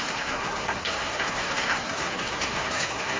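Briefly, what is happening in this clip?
Steady outdoor hiss like light rain.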